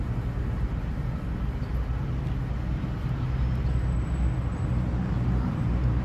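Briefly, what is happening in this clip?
Steady rumble of a vehicle moving along a road, with road noise.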